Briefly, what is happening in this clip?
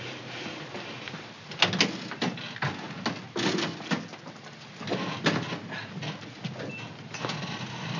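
An ambulance van drives up and passes.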